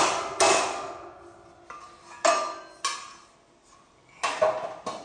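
A big hammer striking a steel roof-truss channel about seven times at irregular intervals, each blow ringing and fading, as the steel piece is bent out so it will fit over the cross-member.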